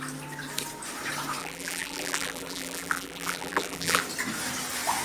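Water running and splashing in a small tiled bathroom, with a few sharp knocks, the clearest about three and a half seconds in.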